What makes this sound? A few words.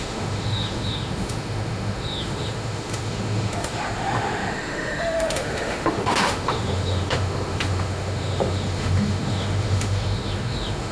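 knocks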